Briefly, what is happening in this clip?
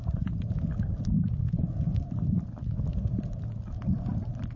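Underwater ambience picked up by a camera below the surface: a steady low rumble of water noise with scattered faint clicks.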